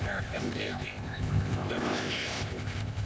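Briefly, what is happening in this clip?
Two drag cars, a 1973 Plymouth Duster and a 1968 Chevy pickup, idle with a heavy rumble on the starting line.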